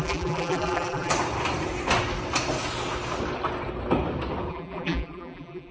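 Overhead sectional garage door opening on its motorised opener: a steady running hum with several sharp clacks as the door travels up. It stops about four and a half seconds in.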